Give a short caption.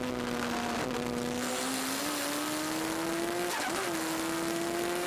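Turbocharged Kawasaki ZX-10R motorcycle engine in an MK Indy kit car, heard on board while driven hard: the engine note climbs and falls again and again as it accelerates and slows, with sudden breaks in pitch, over a steady hiss.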